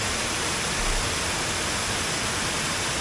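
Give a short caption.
Steady rush of water tumbling down a small tiered cascade over rock steps.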